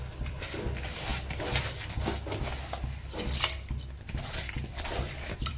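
A hand swishing through water in an aluminium pressure cooker, stirring soaked rice and dal, with irregular small splashes and drips.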